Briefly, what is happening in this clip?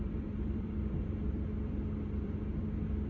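Inside the passenger saloon of a Class 159 Sprinter diesel multiple unit: the underfloor Cummins diesel engine hums at a steady pitch over a constant rumble of wheels on track as the train draws into a station platform.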